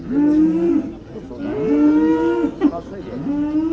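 Heifers mooing repeatedly: three long, fairly high-pitched moos of about a second each in quick succession, with a second animal's call overlapping the middle one. A short knock comes about three seconds in.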